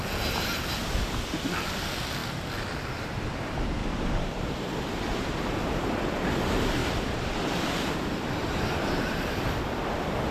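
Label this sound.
surf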